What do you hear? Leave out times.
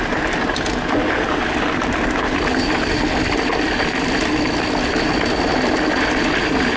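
Canyon Grand Canyon AL SL 9.0 aluminium hardtail mountain bike rolling at speed on a gravel track: a steady rush of tyre noise on gravel with the rattle of the bike.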